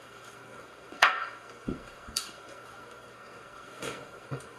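Eating sounds from a mouthful of barbecue rib being chewed: a few separate sharp, wet mouth clicks and smacks, the loudest about a second in and a couple more near the end, with two dull low knocks around two seconds.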